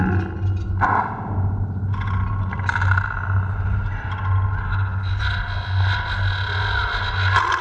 Mega Bridge, Bangkok cable tensioning